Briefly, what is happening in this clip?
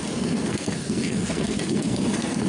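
Polygon Siskiu T7 mountain bike riding down a dirt forest singletrack: tyres rolling and crunching over dirt and dry leaves, with constant rattling clicks from the bike.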